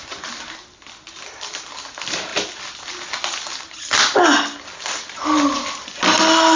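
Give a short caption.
Paper and plastic wrapping crinkling as it is handled and pulled apart. A few short wordless vocal sounds break in.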